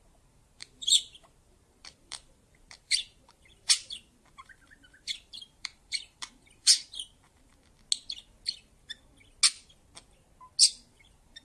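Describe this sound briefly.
Pet budgerigar chirping and chattering.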